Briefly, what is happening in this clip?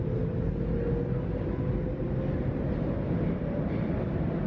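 Lisbon Metro train running through a tunnel: wheels rumbling on the rails, with a motor whine that rises in pitch as it pulls away.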